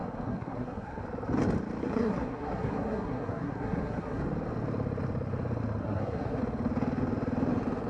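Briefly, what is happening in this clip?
KTM dirt bike engine running under way, its revs rising and falling with the throttle, with a few sharp knocks from the bike over rough ground.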